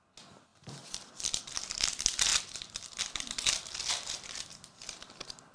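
A trading-card pack's foil wrapper being torn open and crinkled by hand. It is a dense run of crackling that starts about half a second in and dies away near the end.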